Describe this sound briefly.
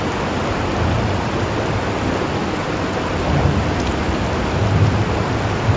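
Shallow river running over rocks: a steady rushing hiss of water, with low rumbles coming and going.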